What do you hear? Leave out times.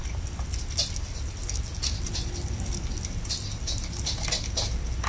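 Sugar glider eating mealworms from a plastic tub: faint, irregular little clicks and crunches of its chewing and of it picking among the worms.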